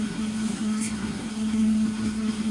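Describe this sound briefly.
MINGDA MD-6C FDM 3D printer running a print: a steady low hum with the stepper-motor whine rising and falling as the print head moves back and forth, and the odd faint tick.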